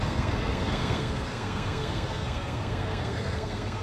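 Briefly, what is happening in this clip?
Freight cars of a Canadian Pacific train, double-stack container well cars and autoracks, rolling past close by: a steady loud rumble of wheels on rail with faint drawn-out wheel squeals.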